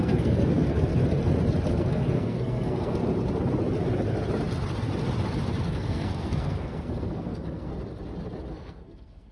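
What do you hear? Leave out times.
Automatic car wash foam brushes and cloth strips scrubbing and slapping against the car's windshield and body, heard from inside the car.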